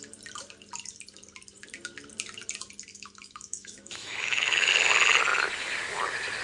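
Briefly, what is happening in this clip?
Aquarium water bubbling and dripping over a steady low hum.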